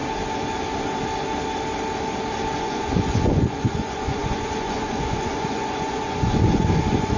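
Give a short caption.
Class 215/225 diesel-hydraulic locomotive standing and running, a steady engine drone with a constant high whine.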